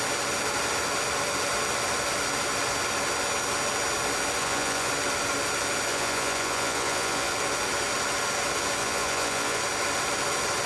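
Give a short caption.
16mm film projector running: a steady whir and hiss with several steady high tones and no change in level.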